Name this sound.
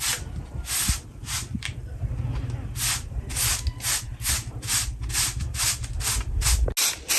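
broom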